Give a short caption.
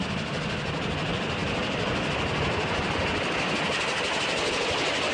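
Mount Washington Cog Railway steam locomotive No. 9 and its coach rolling past on the rack track, getting steadily louder as they come close, with a hiss running through it.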